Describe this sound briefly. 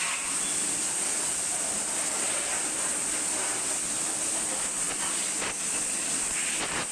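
High-pressure water jet from a pressure washer, hissing steadily as it sprays a motorcycle, with water spattering off the bodywork. The splash swells and fades as the jet moves over different parts of the bike.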